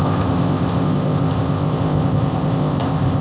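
Box truck driving slowly, a steady low engine and road hum heard inside the cab, with one faint click about two and a half seconds in.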